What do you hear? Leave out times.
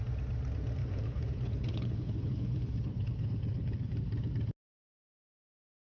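Harley-Davidson bagger's V-twin engine running under way on a winding climb, its engine speed rising and falling through the bends.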